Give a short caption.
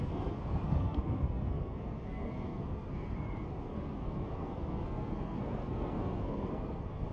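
Wind rushing hard over the camera microphone in flight, with a paragliding variometer's short high beeps repeating over it and now and then sliding up in pitch: the vario's climb tone, signalling rising air.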